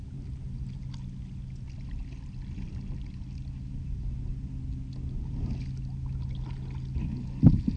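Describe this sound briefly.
Kayak paddling in shallow water: paddle strokes splashing over a steady low hum.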